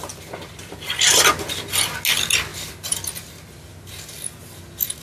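Scissors cutting construction paper: a few faint snips and paper rustles between about one and three seconds in, then a couple of small clicks near the end.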